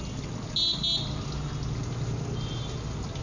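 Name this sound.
vehicle horn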